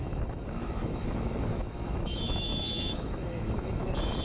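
Motorcycle riding noise with wind buffeting the helmet microphone, and a high-pitched vehicle horn sounding twice, about two seconds in and again near the end.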